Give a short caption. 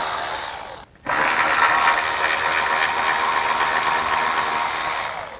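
Cordless electric ratchet running in three spurts as it backs out the T40 Torx bolts holding the idle air control valve.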